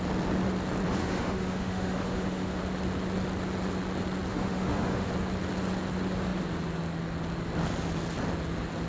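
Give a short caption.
E-flite Apprentice trainer's electric motor and propeller droning steadily, heard from a camera on board the plane, with wind rushing past.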